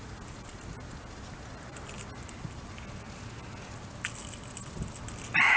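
Steady low rush of river water flowing, with a sharp click about three and a half seconds in and a short louder burst of noise near the end.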